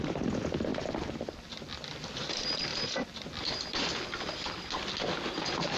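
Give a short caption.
Horse hooves clip-clopping on a dirt street.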